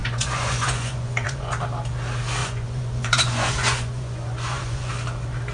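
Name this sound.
hairbrush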